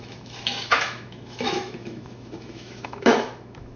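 Mixed nuts shaken from a canister and clattering into a metal baking pan, in several short bursts over the first two seconds. A sharper knock follows a little over three seconds in as the canister is set down on a tile counter.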